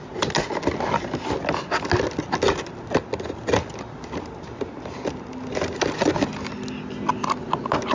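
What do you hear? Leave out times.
Hands working a plastic T-Rex toy figure loose inside its cardboard window box: irregular taps, clicks and rustling of cardboard and plastic packaging.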